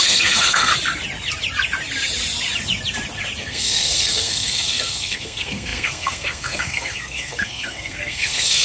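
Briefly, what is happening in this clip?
A flock of 60-day-old Sonali chickens clucking and peeping continually in low, scattered calls. Four louder bursts of high hissing noise break in.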